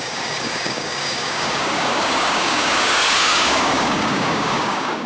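Twin-engine F/A-18 fighter launching from a carrier deck: jet engine noise that swells to its loudest about three and a half seconds in, then fades away.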